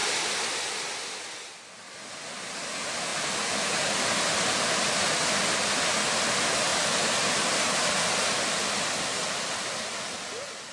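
Waterfall: a steady rush of falling water. It drops away briefly about one and a half seconds in, swells back, and fades out near the end.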